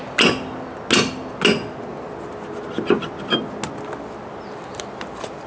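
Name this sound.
car wheel removal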